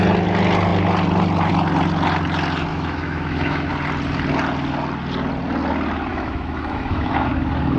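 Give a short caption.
Yakovlev Yak-55M's nine-cylinder M-14P radial engine and propeller during aerobatics. The engine note slides down and climbs back up several times as the plane manoeuvres.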